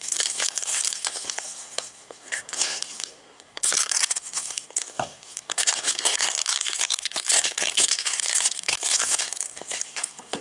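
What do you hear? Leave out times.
Foil trading-card pack wrapper being torn open and crinkled by hand, in irregular bursts of crackling.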